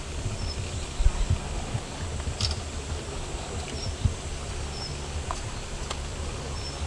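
Outdoor ambience: low wind rumble on the microphone, with a faint, short high chirp repeating about every second and a brief click about two and a half seconds in.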